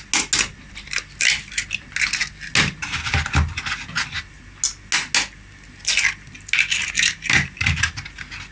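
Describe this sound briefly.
Raw eggs cracked one after another against the edge of a metal fork: clusters of sharp taps and shell cracks, with scraping of shell on the fork.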